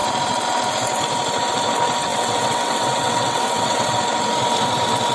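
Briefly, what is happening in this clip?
Metal lathe turning a large clutch housing disc under flood coolant: the cutting tool makes a steady scraping hiss over the machine's running.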